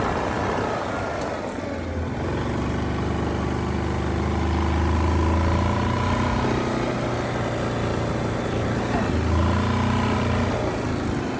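Yamaha Grizzly 700 ATV engine, a 686 cc single-cylinder four-stroke, running steadily at idle while it warms up after the fuel pump's sock filter was replaced. Its note swells and eases a few times.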